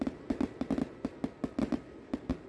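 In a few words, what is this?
fireworks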